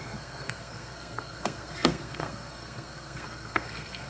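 Metal ladle stirring soup in a large metal pot, knocking lightly against the pot's side a few times, the loudest knock about two seconds in, over a faint steady hiss.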